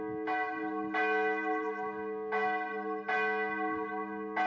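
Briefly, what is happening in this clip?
Church bell ringing in a wooden bell tower.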